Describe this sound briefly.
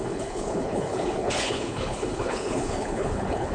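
Moscow Metro train running through the station: a loud, steady rumble of wheels on rails.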